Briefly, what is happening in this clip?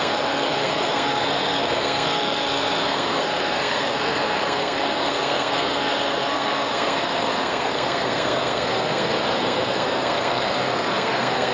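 Bixler 3 RC plane's electric motor and pusher propeller running steadily in flight, heard from the plane's onboard camera under a loud rush of airflow.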